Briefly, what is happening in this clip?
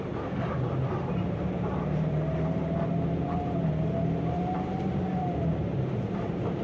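Higer KLQ6930G city bus heard from inside while driving: steady engine hum and road noise with cabin rattles.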